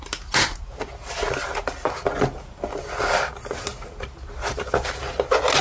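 Cardboard model-kit box being handled and opened: rustling and scraping of card, with scattered sharp taps and clicks, the loudest about half a second in and again near the end.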